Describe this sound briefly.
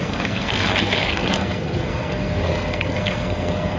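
A person wading across a river: water sloshing and splashing around the legs.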